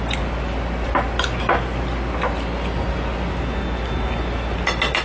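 A metal spoon clinking quickly against a ceramic plate about four times near the end, after a few softer scattered clicks of eating, over a steady low hum.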